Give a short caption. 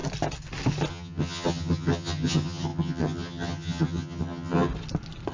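Handling noise: a plastic bag rustling and crinkling, with many light, irregular clicks and taps of small plastic lipstick tubes knocking together as they are taken out.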